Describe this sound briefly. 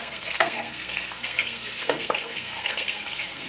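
Potato sticks frying in hot oil in a pan: a steady crackling sizzle, with a few light clicks as a metal slotted skimmer turns them against the pan. This is the first, light fry of double-fried French fries.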